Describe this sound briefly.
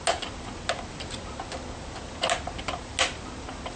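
Polaroid SX-70 folding camera handled in the hands, its parts clicking into place: a few sharp, separate clicks spread unevenly.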